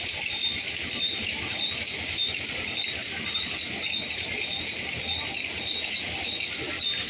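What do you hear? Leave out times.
Large belt-driven band saw running and cutting through a log, a steady high-pitched hiss and squeal with a regular light ticking.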